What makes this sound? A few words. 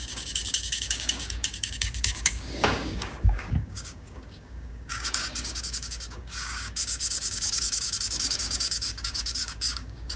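marker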